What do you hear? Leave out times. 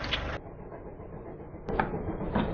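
Car tyre rolling onto small plastic bottles and a spray can on concrete, crushing them with crunching and a string of sharp cracks.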